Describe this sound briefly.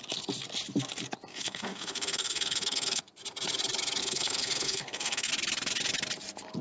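Hand sanding a small piece of wood on a sheet of sandpaper.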